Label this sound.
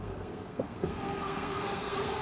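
train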